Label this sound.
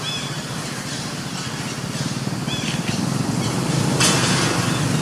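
animal calls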